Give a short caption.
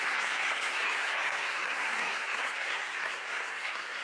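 Audience applauding steadily after a talk ends.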